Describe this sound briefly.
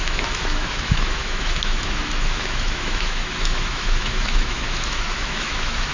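Steady rain falling.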